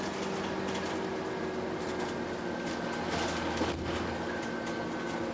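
Scania OmniCity double-decker bus on the move, heard from inside the passenger cabin: steady engine and road noise with a whine held through it, and rattles and knocks from the body panels and fittings, one sharper knock about four seconds in.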